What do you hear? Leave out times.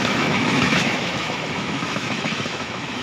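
Express train passing at speed close by.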